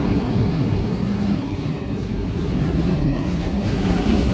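Berlin U-Bahn F-series train rolling in along the platform and slowing to a stop: a steady low rumble of wheels and running gear, a thin high whine in the middle, and a hiss rising near the end.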